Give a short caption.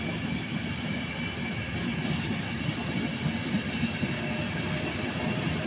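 Intercity passenger coaches rolling past on the rails.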